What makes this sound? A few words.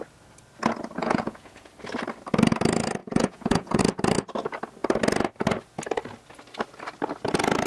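metal parts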